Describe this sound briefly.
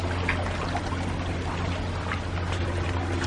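Seawater sloshing and splashing against concrete tetrapods at the foot of a breakwater, with a steady low hum underneath.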